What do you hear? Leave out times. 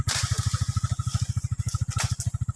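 Motorcycle engines.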